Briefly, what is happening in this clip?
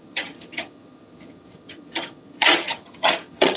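A printer's controller board access cover being fitted into place by hand: a series of about a dozen sharp clicks and knocks.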